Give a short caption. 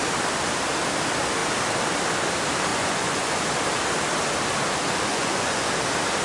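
Waterfall: an unbroken, even rush of water cascading down rock into a pool.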